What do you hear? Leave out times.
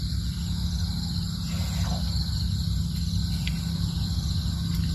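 Steady chorus of insects such as crickets, with a low steady rumble underneath and a few faint clicks.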